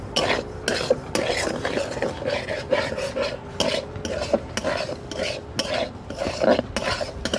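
Metal spatula stirring and scraping semolina as it roasts in ghee in a metal kadai: repeated irregular scrapes and clinks against the pan, two or three a second.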